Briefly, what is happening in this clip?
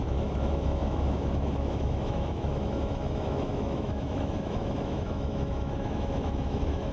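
Motorcycle riding steadily at road speed: constant engine and road noise under a deep rumble of wind buffeting the microphone.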